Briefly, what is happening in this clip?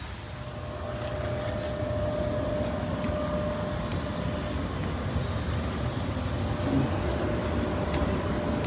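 Sheffield Supertram tram running on rails.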